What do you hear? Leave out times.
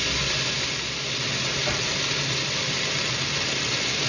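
Beef strips, red pepper and onion sizzling steadily in an oiled wok as they stir-fry.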